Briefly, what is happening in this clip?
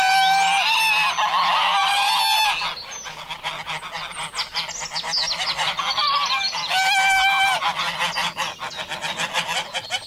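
Ducks quacking over and over, in runs of loud, nasal, honk-like calls.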